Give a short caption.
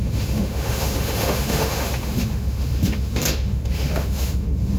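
Class 455 electric multiple unit heard from inside its rear cab, running slowly over points into a terminus platform.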